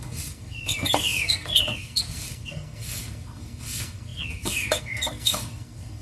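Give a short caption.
Female green-winged saltator (trinca-ferro) calling.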